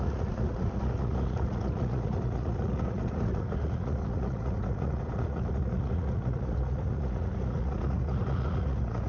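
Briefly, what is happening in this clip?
Fishing boat's outboard motor running steadily underway, a constant low engine note with a rushing hiss over it.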